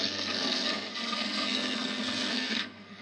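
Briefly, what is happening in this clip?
A roughing gouge cuts spinning pen blanks of very dry, brittle oak on a wood lathe running at 1300 RPM, rounding them over.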